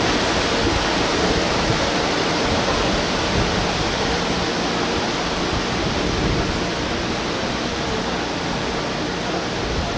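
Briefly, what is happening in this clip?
Steady rushing noise with a faint low hum from a standing 413/455 series AC/DC electric train's equipment running while it waits at the platform.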